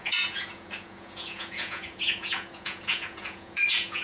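A metal fork clinks against a ceramic plate twice, once just after the start and once near the end. In between, a bird chirps repeatedly in short high calls.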